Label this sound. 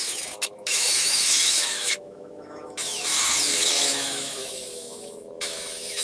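power drill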